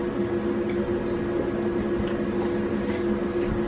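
Steady electrical hum of room tone, with a few faint small clicks about two to three seconds in.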